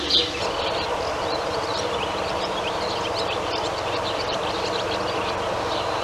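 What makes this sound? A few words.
bird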